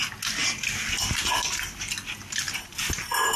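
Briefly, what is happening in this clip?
Two people eating rice and curry by hand from steel plates.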